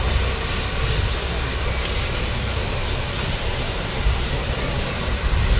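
Peppercorn A1 Pacific steam locomotive 60163 Tornado hissing steam, a steady hiss that grows a little stronger near the end.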